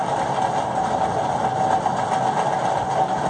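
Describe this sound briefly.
Steady machine hum with a constant tone, like a fan or small motor running, unchanged throughout.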